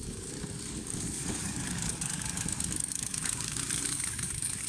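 Two cyclekarts' small engines running as the karts drive past on a grass track, the sound steady throughout.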